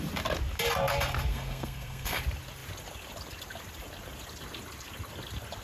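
Liquid dripping and trickling from a perforated aluminium colander held over a steel pot, with sharp metallic knocks of the colander and pot about a second in and again a little after two seconds, the first leaving a brief ring.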